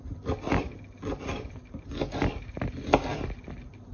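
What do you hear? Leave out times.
Kitchen knife chopping vegetables on a wooden cutting board: irregular knocks of the blade on the board, mixed with scraping.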